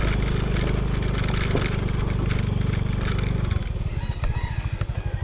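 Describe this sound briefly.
Small motor scooter engine running steadily as the scooter rides over a gravel road, with the tyres crunching on stones.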